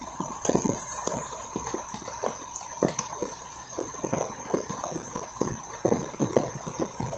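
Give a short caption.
Raindrops falling on large taro leaves and wet ground, an irregular patter of soft drip knocks over a steady high hiss.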